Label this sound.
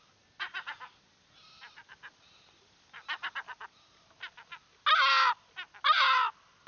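gull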